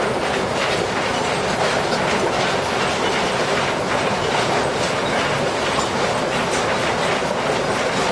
Coal supply on a conveyor belt. Please write in the comments where you used this sound. Thanks!